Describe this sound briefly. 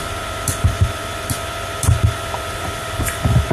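Computer keyboard keystrokes and clicks as code is edited: about a dozen irregular short taps, over a steady background hum.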